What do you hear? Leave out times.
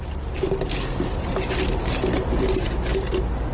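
Hand scoop working fresh wet concrete: scooping and dumping it, with soft irregular pattering and scraping as the mix falls and slides.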